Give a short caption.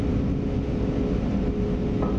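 Steady drone of large marine diesel engines, with a few steady low tones.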